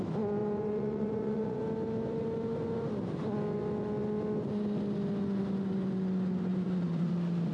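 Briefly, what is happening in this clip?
Kawasaki Z1000's inline-four engine running at highway speed with wind rushing past. Its pitch climbs and dips as the throttle is worked.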